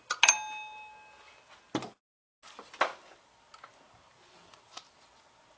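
Sharp metallic clanks and knocks of hand tools against engine-bay metal. One clank about half a second in rings on briefly like struck steel. After a short dropout there is one duller knock and a few faint ticks.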